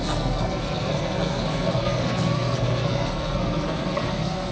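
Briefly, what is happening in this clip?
Motor vehicles driving along a road, a steady low engine drone that swells and eases as they pass.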